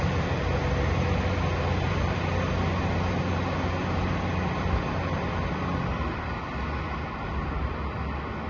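Train pulling away along the track, its low running hum fading and dropping out about five and a half seconds in, over a steady rushing background noise.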